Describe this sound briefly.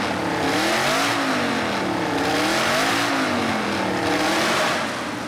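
Porsche 804 Formula 1 car's air-cooled 1.5-litre flat-eight blipped hard over and over.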